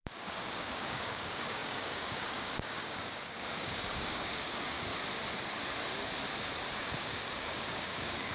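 A tall, thin waterfall falling from a high cliff: a steady rush of water that starts abruptly after a brief silence. One sharp click about two and a half seconds in.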